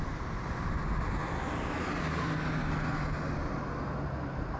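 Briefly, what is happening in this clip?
Roadside traffic noise over a steady low rumble, with a passenger car passing close by.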